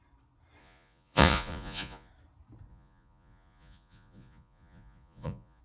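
A sudden loud clatter of kitchen utensils at a cutting board about a second in, lasting under a second with a second hit inside it, then a single short knock near the end.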